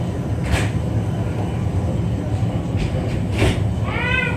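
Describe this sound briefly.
A cat meowing.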